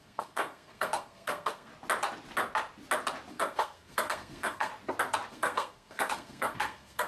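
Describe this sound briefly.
Table tennis rally.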